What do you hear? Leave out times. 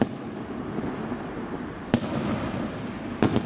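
Aerial firework shells bursting in a dense, continuous barrage: many sharp bangs and cracks in quick succession over a steady rumble.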